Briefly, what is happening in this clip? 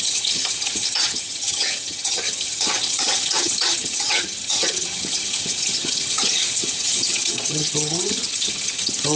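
A metal spatula scrapes and clicks against a wok over a light sizzle of onions frying in oil.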